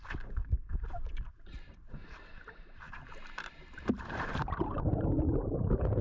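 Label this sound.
water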